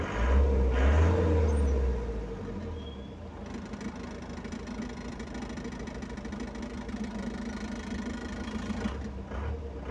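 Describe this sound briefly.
Car engine and road noise heard from inside the cabin of a moving car, a steady low hum.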